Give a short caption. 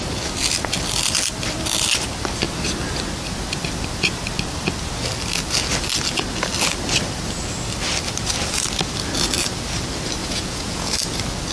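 A large fixed-blade knife carving a piece of wood: short, sharp scraping cuts as shavings come off, at an irregular pace with short pauses, sometimes several in quick succession.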